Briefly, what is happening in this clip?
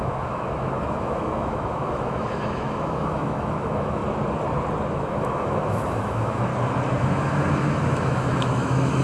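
A 1938 Chevrolet Master Deluxe's engine running as the car drives toward the listener and passes close by. Its pitch climbs and grows louder on the approach.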